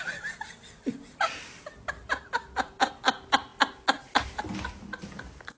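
A person laughing hard in a quick run of short bursts, about four a second, in the middle, after a sudden sharp sound at the very start.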